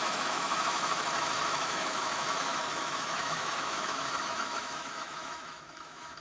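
DeWalt cordless drill with a half-inch bit drilling out a bolt hole in a metal winch fairlead mount. It runs steadily, then weakens over the last second or two as its lithium battery runs flat.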